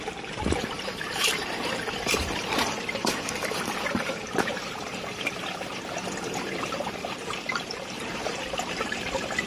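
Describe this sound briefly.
Shallow water trickling steadily over stones and leaf litter.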